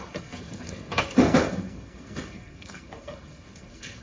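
A metal spatula scraping and knocking against a large steel wok as pork pieces are stirred, with a louder clank about one and a half seconds in.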